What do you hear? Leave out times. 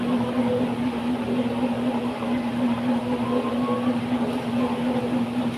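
A steady low hum, one constant tone, over an even background noise.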